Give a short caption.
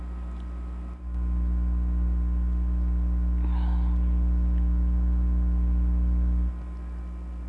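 Steady low electrical mains hum.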